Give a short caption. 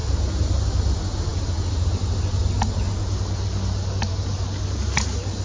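Steady high-pitched insect chorus of the forest, over a low steady rumble.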